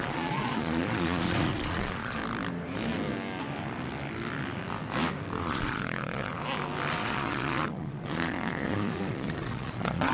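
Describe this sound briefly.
Several motocross dirt bike engines racing, revving up and down in pitch as the riders accelerate and back off, with abrupt changes in the engine sound from one shot to the next.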